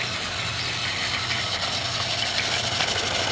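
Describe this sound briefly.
Trackmaster motorized toy trains running on plastic track: a steady small-motor and gear whirr, with scattered sharp clicks.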